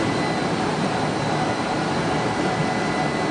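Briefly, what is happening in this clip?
Cast film extrusion line running: a steady whir of machinery with a thin, high, steady whine over it, unchanging throughout.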